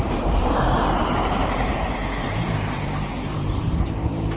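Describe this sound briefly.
A motor vehicle going by on a nearby road.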